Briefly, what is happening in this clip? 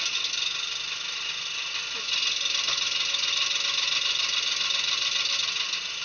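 Small engine on the RGN trailer's gooseneck.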